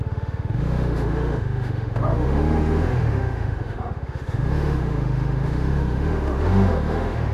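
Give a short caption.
Single-cylinder adventure motorcycle engine running on a rough trail, its note rising and falling with the throttle, with people's voices talking over it at times.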